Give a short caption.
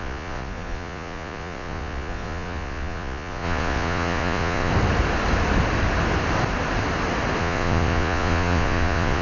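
Hurricane-force wind and driven rain over storm-surge floodwater: a dense, steady rush with no distinct events.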